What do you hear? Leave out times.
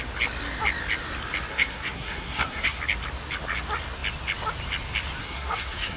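Ducks quacking and chattering in a continual, irregular stream of short calls, with other birds calling among them, over a steady low rumble.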